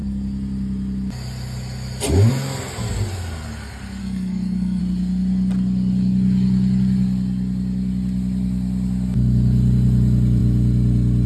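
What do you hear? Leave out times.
2004 Infiniti G35's 3.5-litre VQ35 V6 idling.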